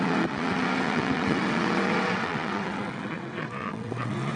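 GAZ-66 truck's engine running under load as it climbs a steep snowy slope in ruts, its pitch sinking about halfway through and picking up again near the end.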